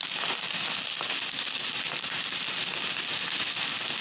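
Ribeye searing in hot beef tallow and butter in a skillet: steady sizzling, scattered with sharp little pops and crackles of spitting fat.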